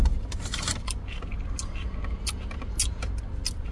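A bite of potato salad being chewed, heard as scattered small irregular mouth clicks, after a brief thump at the start as the foam cup is handled.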